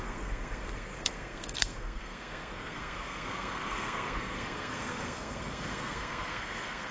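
Steady rumbling noise of wind buffeting a helmet-mounted camera's microphone, with two sharp clicks about one and one and a half seconds in.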